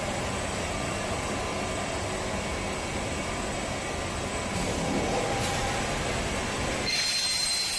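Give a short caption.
PVC pipe extrusion line running: a steady machinery din with faint constant hums.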